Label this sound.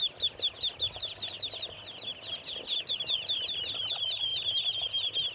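ducklings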